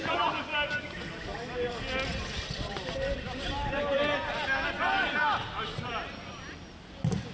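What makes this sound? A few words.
shouting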